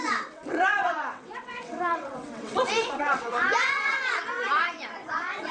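Children's voices talking and calling out, several children at once, as they shout answers.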